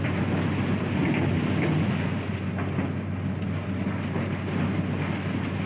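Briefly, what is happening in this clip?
Steady sugar mill machinery noise from the cane feeder and carrier.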